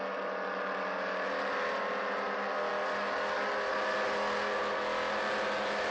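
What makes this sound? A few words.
race boat engine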